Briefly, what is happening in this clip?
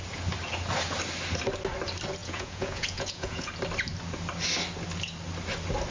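Close-miked eating by hand: wet chewing and mouth smacks, with fingers scooping rice and food off a tray.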